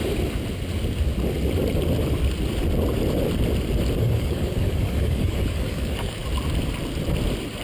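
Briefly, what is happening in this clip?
Strong wind buffeting the microphone in uneven gusts, over the rushing hiss of water streaming past the hull of a heeled sailboat under way.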